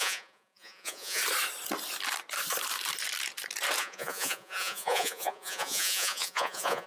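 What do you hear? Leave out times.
Clear plastic bags of loom rubber bands crinkling and rustling in the hands as they are taken out of a cardboard box and set down, with a few soft knocks from the box and packaging.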